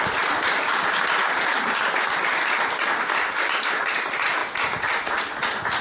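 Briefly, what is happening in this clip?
Steady applause from many hands clapping.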